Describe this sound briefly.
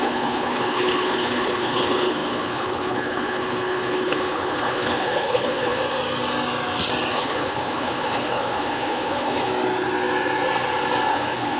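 Backpack electrostatic sprayer's blower motor running steadily with a whining hum as it blows out a fine spray mist.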